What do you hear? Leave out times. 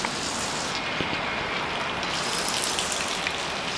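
Steady rain.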